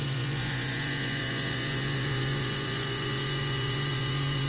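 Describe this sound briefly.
CNC milling machine running a programmed cut, its spindle and end mill machining a round part held in a three-jaw chuck and throwing chips. A steady mechanical hum with a hiss over it.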